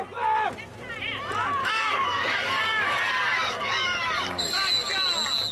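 Several people shouting over one another during a youth football play. Near the end a referee's whistle blows one long steady blast, blowing the play dead after the tackle.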